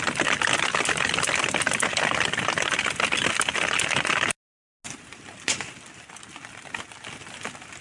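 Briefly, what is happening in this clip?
Rain pattering, a dense run of small drop clicks.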